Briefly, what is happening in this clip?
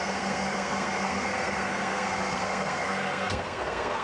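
Metal lathe running, turning a steel workpiece as a light finishing cut is fed by hand: a steady mechanical hum with several held tones.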